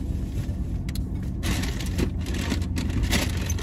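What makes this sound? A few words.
rustling items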